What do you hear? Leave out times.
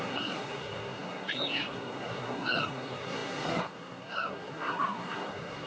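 Small birds chirping over a steady rush of wind and water.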